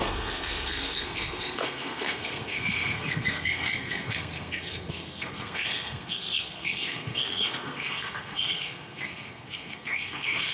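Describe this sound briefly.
An outdoor chorus of chirping birds and insects running densely throughout, with a few sharp clicks and some low rustling from handling the banana stem, the banana leaves and the fish.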